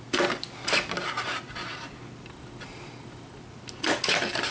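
Big Bite hand-held hole punch squeezed through patterned cardstock to punch 3/16-inch holes: a short sharp crunch about a third of a second in and another just under a second in, then a cluster of clicks and crunches near the end.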